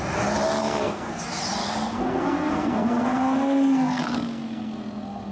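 Sports car engines revving as cars accelerate away one after another: a short rise in pitch about half a second in, then a longer climb that is loudest about three and a half seconds in before falling away.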